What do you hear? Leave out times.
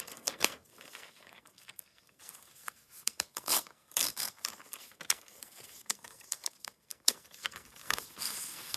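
Scattered light clicks and taps of packaging being handled.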